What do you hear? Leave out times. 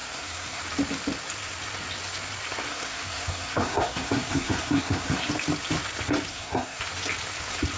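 Knife tapping on a wooden cutting board as a green chili is chopped.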